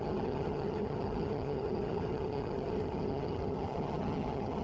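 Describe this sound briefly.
Tokyo Metro 10000 series subway train running through a tunnel, heard from inside the car.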